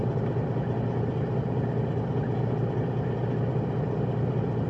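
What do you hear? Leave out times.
Freightliner Coronado semi truck's straight-piped diesel engine idling, a steady low drone heard from inside the cab.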